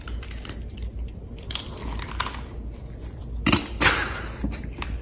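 Cats crunching dry kibble from a bowl: a run of small crunches and clicks, with two louder noisy bursts about three and a half seconds in.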